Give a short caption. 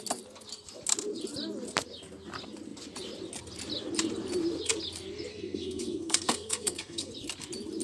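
Syrian domestic pigeons cooing over and over in low rising-and-falling phrases, with short clicks among them.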